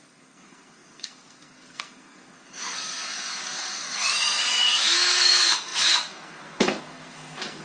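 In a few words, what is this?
drill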